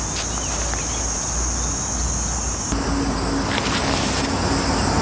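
Steady, high-pitched insect trilling over a low rumble of outdoor background noise; the trilling changes about three seconds in.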